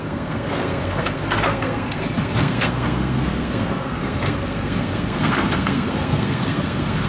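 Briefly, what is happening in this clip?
JCB 3DX backhoe loader's diesel engine running steadily while it loads soil into a tractor trolley, with several short sharp knocks from the work.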